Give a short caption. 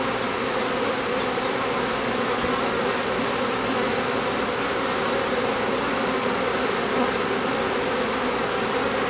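Honeybee swarm buzzing around and into a swarm-trap box, a steady dense hum of many wingbeats. A few brief ticks stand out now and then.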